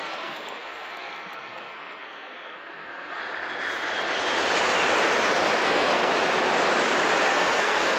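Renfe AVE high-speed trains crossing, class 100 and class 112. The rush of one train fades over the first few seconds. Then the next passes close at speed from about four seconds in, a loud steady rushing of wheels and air.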